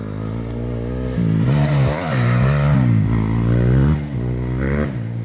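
A dirt bike engine coming closer and growing louder, then revving up and down several times as it rides hard past, before fading near the end.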